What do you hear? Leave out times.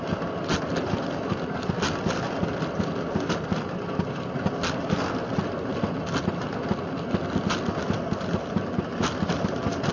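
Small rail excursion car running slowly along the track, its engine running steadily, with frequent sharp clicks and knocks from the wheels on the rails.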